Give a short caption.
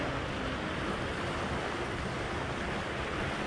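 Small waves breaking and washing through shallow surf, with wind on the microphone.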